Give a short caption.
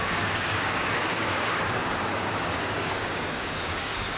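Boeing 767-300ER's twin jet engines on final approach, a steady rushing engine noise that grows louder as the airliner comes closer.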